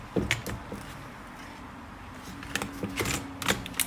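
Sharp plastic clicks and snaps of an Acer Aspire ES1-512 laptop's top case clips being pried loose from the bottom case by hand: a few clicks about half a second in, then a quick run of clicks in the last second and a half.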